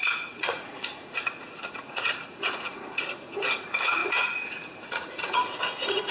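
Light metal clicks, about two or three a second, from a hand tool turning a screw into a chainsaw's housing as the screw threads in.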